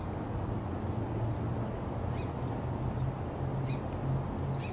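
Steady low rumble of a propane burner still firing under a kettle of wort at the end of a short boil.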